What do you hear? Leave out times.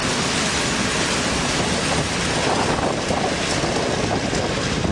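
Rake of Eaos open-top freight wagons rolling past, with steady wheel and wagon rattle and some wheel squeal.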